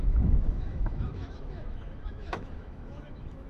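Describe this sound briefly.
Field sound of a football match: distant shouts and voices over a fluctuating low rumble.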